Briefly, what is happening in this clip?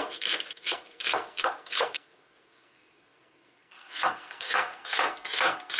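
Chef's knife slicing an onion thinly on a cutting board.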